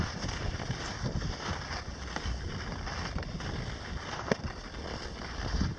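Skis hissing and scraping over groomed snow during a run, with wind buffeting the microphone and a sharp click about four seconds in.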